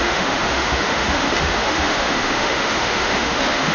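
Shallow creek water running over a stony riffle: a steady, even rush.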